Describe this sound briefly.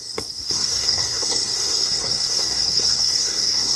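Crickets chirping steadily in a high, unbroken trill.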